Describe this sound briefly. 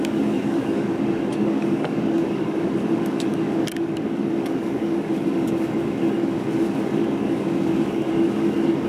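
Cabin noise of a Boeing 747-8i taxiing: its GEnx engines running at low taxi thrust with a steady hum, mixed with the rush of cabin air-conditioning.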